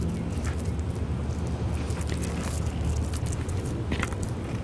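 Hands squeezing and pulling apart raw ground turkey mixed with breadcrumbs and blueberries: faint wet squishing and small clicks, over a low steady hum.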